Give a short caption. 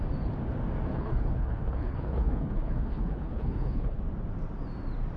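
Outdoor ambience: a steady wash of noise with a heavy low rumble, and small birds chirping in short calls over it.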